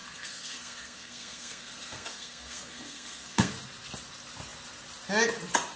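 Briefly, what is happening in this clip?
A low steady hiss.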